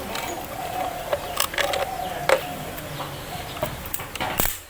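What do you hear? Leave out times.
Swaraj 744 tractor starter motor being bench-tested off a battery.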